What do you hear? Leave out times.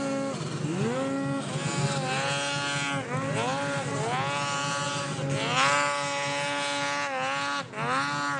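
Two-stroke mountain snowmobile engine revving hard in deep powder.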